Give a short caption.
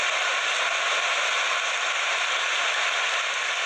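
Large audience applauding, a dense, even clapping that goes on without a break.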